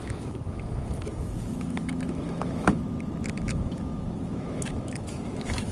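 Scattered small clicks and knocks of fishing tackle being handled in a kayak, over a low steady rumble. A sharper knock comes about two and a half seconds in.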